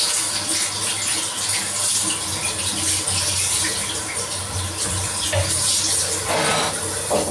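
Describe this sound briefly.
Kitchen tap running into a sink.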